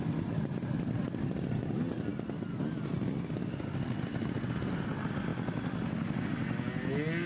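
Trials motorcycle engines running with a rapid firing rattle. Near the end, one bike revs up sharply as its rider sets off toward the obstacle.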